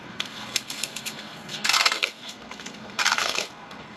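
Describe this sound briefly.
Steel brick trowel scraping and clinking against mortar, the mortar board and bricks as a wall is laid.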